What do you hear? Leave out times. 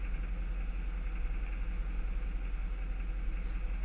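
Tow truck engine idling steadily, a constant low drone.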